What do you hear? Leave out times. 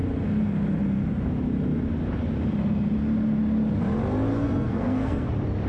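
Quad bike engine running steadily at an even pitch.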